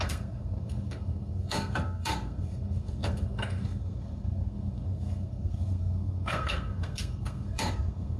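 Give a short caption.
Irregular metallic clinks and clicks of hand tools and sockets being handled, metal against metal, some coming in quick little clusters, over a steady faint hum.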